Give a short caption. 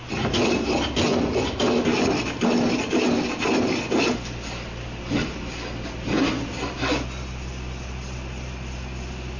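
Wooden sword-grip piece being shaped: first a run of separate rough rubbing strokes on the wood.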